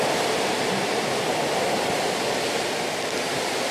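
A steady rushing noise of the open air outside the window, with no distinct events, slowly growing quieter.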